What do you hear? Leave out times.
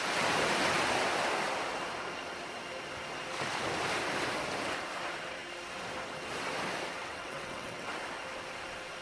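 Surf from a laid-in ambience mix.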